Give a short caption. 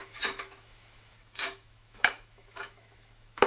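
Metal parts of a 1993 Enlon 16-inch bandsaw being handled and taken apart on a wooden workbench: scattered clinks and clanks of steel rods, a bolt and washers against cast iron, with short scrapes and slides in between.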